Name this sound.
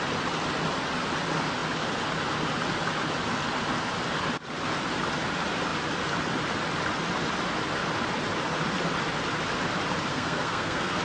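stream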